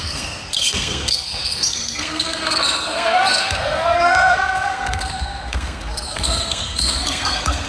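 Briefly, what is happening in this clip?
Basketball game sounds in a large, echoing gym: a ball bouncing on the hardwood court with players' voices calling out.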